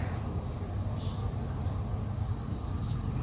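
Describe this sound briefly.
Honey bees buzzing in flight around a hive entrance, a steady low hum, with short high bird chirps scattered throughout.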